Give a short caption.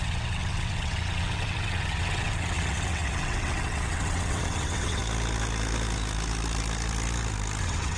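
Vintage Allis-Chalmers tractor engines (a D14 and a CA) running steadily as they work a plowed field, the D14 pulling field drags and the CA a rear blade.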